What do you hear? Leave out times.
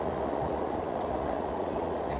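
A steady, fairly loud rumble of city noise from the street below.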